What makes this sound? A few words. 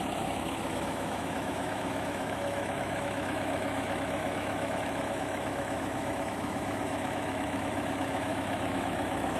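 engine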